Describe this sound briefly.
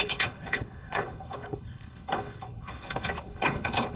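Hand socket ratchet clicking in short bursts as it turns a 15 mm bolt on the RV's old front sway bar, being loosened for removal.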